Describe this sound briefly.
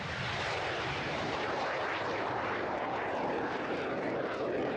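Italian Air Force AMX attack jet's single Rolls-Royce Spey turbofan, loud and steady as the jet passes low and climbs away.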